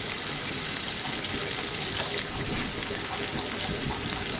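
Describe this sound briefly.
Chopped onions sizzling steadily in hot oil in a nonstick frying pan.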